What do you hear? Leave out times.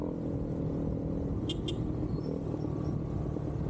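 Motorcycle engine running on the move, with a low rush of wind over the microphone.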